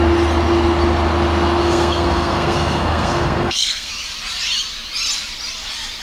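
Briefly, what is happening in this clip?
Road traffic on a highway bridge: a heavy truck's steady engine drone and tyre noise.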